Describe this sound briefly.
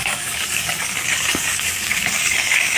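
Whole small China puti fish (silver barb) frying in hot oil in a karai: a steady sizzle with many small crackles and pops.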